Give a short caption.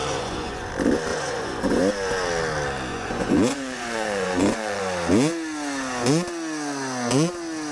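KTM 300 TPI two-stroke single-cylinder engine revved in repeated throttle blips, each rev shooting up quickly and falling back slowly.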